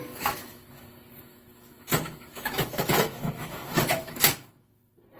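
Clicks and clattering knocks of a hard drive in its blue plastic caddy being handled, its cables plugged in, and fitted back into a Dell OptiPlex desktop's metal case. The sound cuts out briefly near the end.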